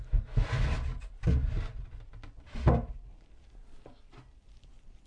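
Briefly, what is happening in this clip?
Plywood shelf and upright panel being knocked and scraped into place by hand: a series of wooden thunks and rubbing scrapes.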